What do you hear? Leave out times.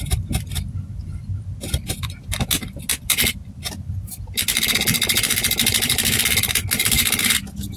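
Small hand tools scraping and clicking against a power supply's circuit board while a trace is cut and a resistor fitted.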